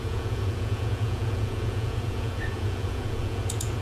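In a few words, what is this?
computer clicks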